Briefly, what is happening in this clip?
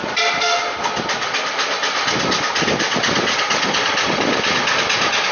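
Steam traction engine coming up the road and passing close by, a dense rapid clatter of its working motion and wheels that grows louder as it nears.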